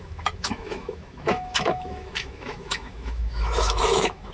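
Soft eating sounds: faint clicks and scrapes of a metal spoon on dishes, then a short sip from a spoon near the end.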